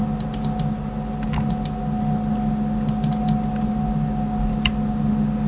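Light clicks of a computer mouse and keyboard in small clusters of two to four, over a steady low electrical hum.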